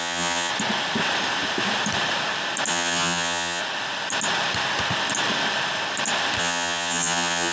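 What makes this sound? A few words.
computer mouse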